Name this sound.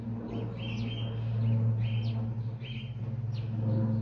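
bird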